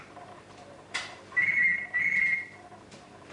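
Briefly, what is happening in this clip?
Female red eclectus parrot mimicking a ringing telephone.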